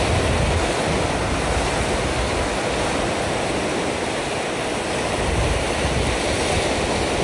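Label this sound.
ocean waves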